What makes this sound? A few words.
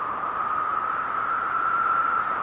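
noise effect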